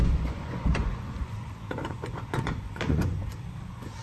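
Sheet-steel enclosure doors of a Kaeser ASD 50 T screw compressor being swung shut and latched. There is a series of knocks and clatters, the loudest right at the start, then several more over the next three seconds. The compressor itself is not running.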